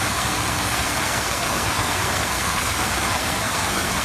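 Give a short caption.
Steady, even rushing of water, with no distinct events.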